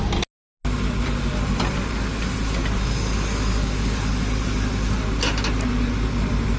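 Diesel engines of JCB 3DX backhoe loaders running steadily with a low hum as they dig and load, cutting out briefly about half a second in. A couple of sharp clicks near five and a half seconds in.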